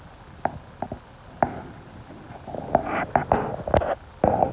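A string of sharp knocks and clacks. A few come scattered early, then a quick, louder cluster follows about three seconds in.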